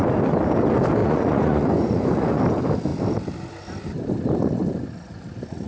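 JCB backhoe loader's diesel engine running as the machine drives along, loud at first and dropping off from about three and a half seconds in.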